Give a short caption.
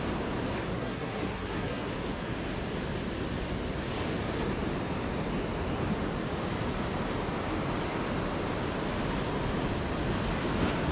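Steady rush of sea waves washing on the shore, with wind on the microphone.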